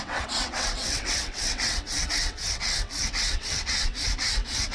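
Quick, even back-and-forth strokes of hand-smoothing on the wooden shell of a handmade tumbadora (conga drum): a dry, scratchy rubbing at several strokes a second, working out the scratches in the wood before it is sealed and varnished.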